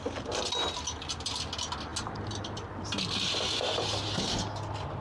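Metal tri-fold loading ramp being folded up and slid into a pickup bed: light metallic clinks and rattles, a scraping slide about three seconds in, and a sharp knock just after it.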